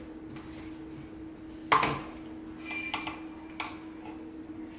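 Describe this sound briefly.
Irregular clicks, clinks and knocks of hard metal and plastic parts as the battery cover is handled and pressed into place on the full-metal Huina 1580 RC excavator.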